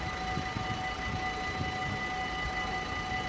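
Dutch level crossing bells ringing steadily as the half-barriers lift after a train has passed, over a low uneven rumble.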